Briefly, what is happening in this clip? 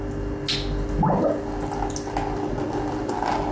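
Hands moving in aquarium water while a siphon hose and gravel-vacuum tube are set in the tank, making small splashes and drips.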